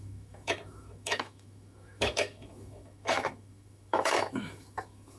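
Scattered sharp metal clicks and light clinks, six or so at uneven spacing with the loudest cluster about three and a half seconds in, from hand tools and cable fittings being handled on a petrol lawnmower's drive-cable adjuster.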